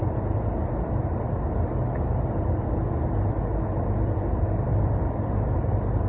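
Paint booth ventilation running: a steady low rumble with a faint constant hum.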